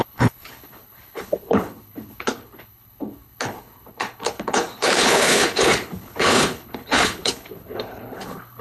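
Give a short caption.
Clicks and clatter of tools and plastic housing parts while bolts and covers come off a Westinghouse iGen4500DF inverter generator.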